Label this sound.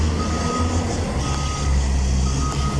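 reversing alarm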